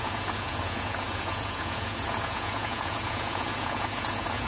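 Curry gravy of fried masala and water boiling hard in a pan on high flame, a steady bubbling.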